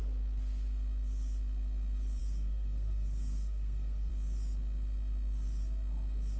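Marker pen drawing diagonal hatch strokes on a whiteboard, a short swish about once a second, over a steady low electrical hum.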